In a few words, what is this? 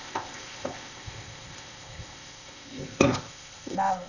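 sizzling food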